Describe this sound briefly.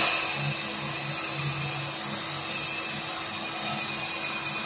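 Electric drill spinning a drain-snake cable inside a sink drain pipe, running steadily with a motor whine.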